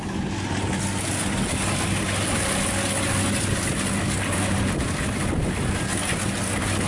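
Kubota 70 combine harvester's diesel engine running steadily with a low hum under the clatter of its cutting and threshing machinery as it harvests rice.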